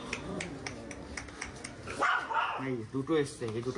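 A dog barks once, sharply, about two seconds in, with a man's low voice talking in the last second.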